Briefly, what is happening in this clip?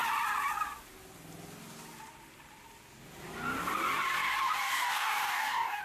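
2014 Ford Mustang GT's 5.0-litre V8 revving, its pitch rising and falling, with the rear tyres squealing as it spins donuts.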